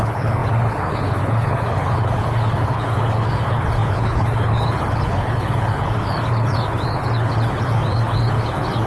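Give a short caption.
Lockheed C-130K Hercules's four Allison T56 turboprop engines running at taxi power: a steady low propeller drone over a broad hiss.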